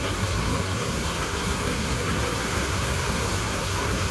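Steady rushing outdoor background noise, even throughout, with no distinct events.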